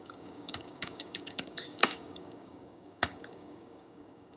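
Keystrokes on a computer keyboard: a scattering of short, irregular key clicks, bunched in the first half and then a few single taps, as keys are pressed to move through a text file in vim.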